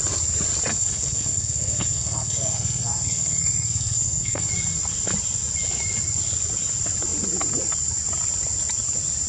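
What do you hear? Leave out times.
A steady, high-pitched insect drone.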